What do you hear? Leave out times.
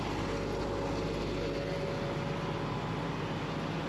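Tow truck's engine running with a steady low hum.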